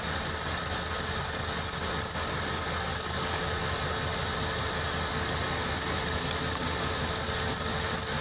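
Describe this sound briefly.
Insects chirping in a steady fast pulse throughout.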